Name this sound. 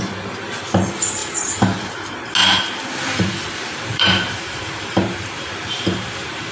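dough stretching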